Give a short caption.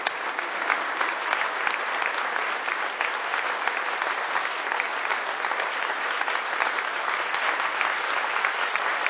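An audience applauding.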